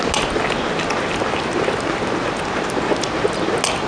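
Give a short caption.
Capybara biting and chewing a yellow squash: faint, sparse crunches.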